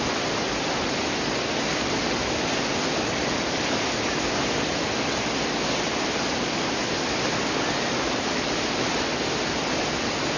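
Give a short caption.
Loud, steady rushing of a fast mountain river, with no breaks or changes.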